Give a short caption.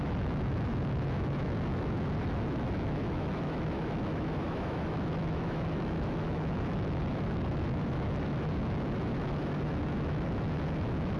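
Multiplex EasyGlider RC motor glider's electric motor and propeller running under power, heard from a camera on the airframe. A loud, steady drone mixed with rushing air, the hum wavering slightly in pitch.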